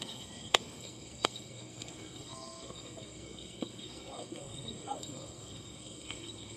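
Steady high-pitched insect chirring, with two sharp clicks about half a second in, half a second apart.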